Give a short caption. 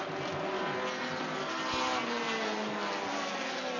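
A pack of oval-track stock cars racing, several engines overlapping and rising and falling in pitch as the cars accelerate and lift around the track.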